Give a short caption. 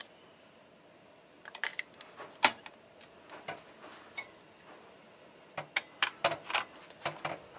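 Scattered clicks and taps of plastic parts being handled on a single-serve coffee maker as its lid is opened and closed to load it for brewing.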